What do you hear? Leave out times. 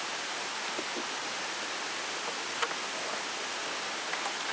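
Steady rushing hiss like running water, with a dozen or so scattered light knocks and clicks from gear being handled in the boat.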